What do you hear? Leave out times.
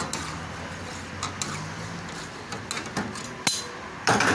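Long metal tongs and a ladle clinking and scraping against a steel karahi wok as meat is stirred and turned, with a steady low hum beneath.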